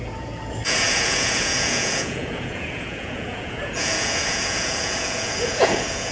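Iyotetsu 50-class tram No. 75's horn giving two hissing blasts, the first about half a second in and lasting just over a second, the second starting about three and a half seconds in and still sounding at the end.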